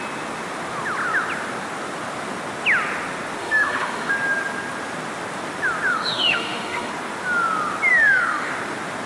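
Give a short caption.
Mountain stream flowing over boulders, a steady even rush of water.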